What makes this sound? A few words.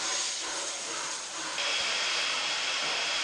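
steam locomotive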